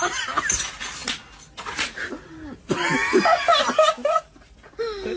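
People laughing hard in bursts, broken by a few short clicks and knocks.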